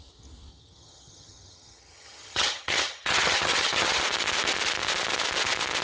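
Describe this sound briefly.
Seven packs of firecrackers bundled on one green visco fuse.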